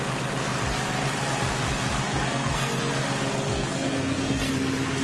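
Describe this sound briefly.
Gravely zero-turn mower's engine running steadily, with irregular low thumps underneath.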